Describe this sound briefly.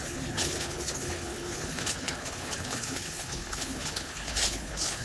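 Aluminium hair-colouring foil crinkling as it is folded around a section of hair, in a string of short crackles.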